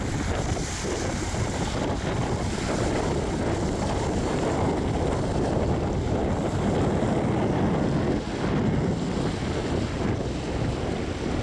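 Wind buffeting the microphone over the wash of sea waves, a steady rushing noise.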